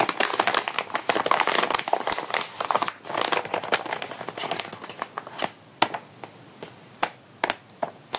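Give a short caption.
Hands squeezing and rubbing a homemade paper blind bag, its paper crinkling and crackling.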